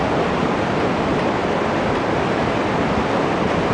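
Steady rush of fast-flowing water in high flow, an even noise with no breaks.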